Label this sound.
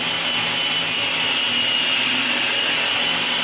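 belt grinder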